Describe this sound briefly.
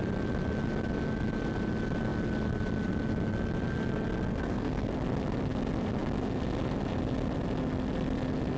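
RC model airplane's motor and propeller running steadily in flight under a heavy rush of air noise.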